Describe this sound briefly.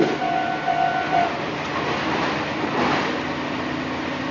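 Japanese level-crossing warning bell ringing steadily while a Meitetsu commuter train passes, its wheels clacking over the rail joints.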